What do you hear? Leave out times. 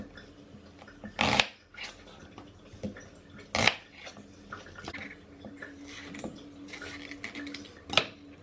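Gloved hands squishing marinated chicken pieces in a glass bowl, a wet mixing sound.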